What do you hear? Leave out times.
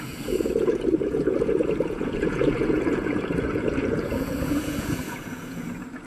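Scuba diver breathing through a regulator underwater.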